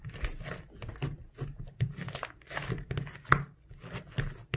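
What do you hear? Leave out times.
Clear glitter slime, slightly sticky and melted, being squeezed, stretched and pressed by hand, giving rapid sticky crackling clicks and pops.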